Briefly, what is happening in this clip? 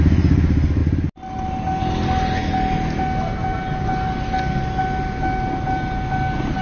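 Railway level-crossing warning alarm sounding one steady high tone without a break, over the idling of waiting buses and motorcycles.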